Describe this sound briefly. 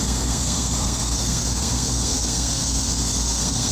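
Outdoor ambience.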